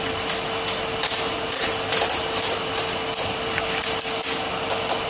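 Soft, irregular clicks from a Siemens built-in oven's control knob as it is turned to set the oven, over a faint steady hum.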